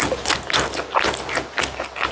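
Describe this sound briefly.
Close-miked chewing of a mint-chocolate muffin.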